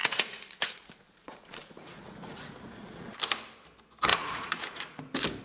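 Irregular sharp plastic clicks and clacks of a soft suitcase being handled, its telescoping handle mechanism clicking, with the loudest clatter about four seconds in.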